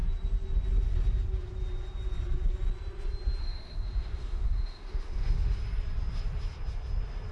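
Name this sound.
ducted fan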